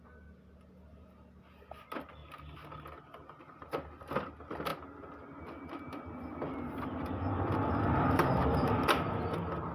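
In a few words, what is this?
rooster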